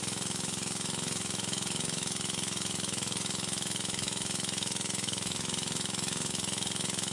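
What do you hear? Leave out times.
A small engine running steadily at a constant speed.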